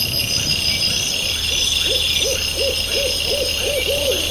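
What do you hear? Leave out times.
Night ambience picked up by a trail camera and played sped up fourfold: repeating high chirps in an even rhythm throughout.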